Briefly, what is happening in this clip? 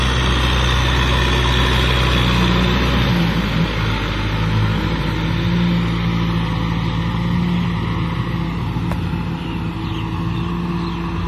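Kubota M6040 SU tractor's four-cylinder diesel engine running steadily under load as its rear rotary tiller works through flooded paddy mud.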